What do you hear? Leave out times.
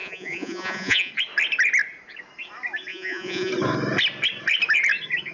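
Several caged songbirds chirping and trilling over one another in quick, overlapping short notes.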